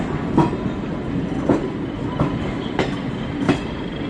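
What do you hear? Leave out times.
A passenger express train's wheels running over rail joints and points.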